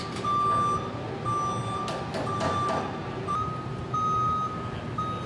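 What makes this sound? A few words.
lift alarm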